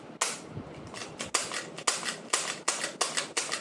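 Plastic clicks and clacks from a Nerf Maverick toy blaster being handled and worked: about a dozen sharp clicks, irregularly spaced and coming faster in the second half.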